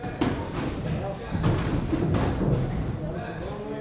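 Boxing gloves landing punches in sparring: a series of sharp thuds, the strongest about half a second in and about one and a half seconds in, with voices talking over them in a large, echoing hall.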